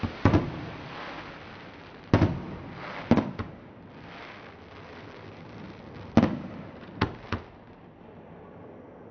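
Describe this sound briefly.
Aerial fireworks shells bursting in an irregular series of sharp bangs, each trailing off in a rolling echo.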